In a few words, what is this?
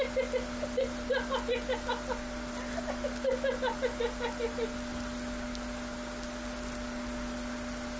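vocalisation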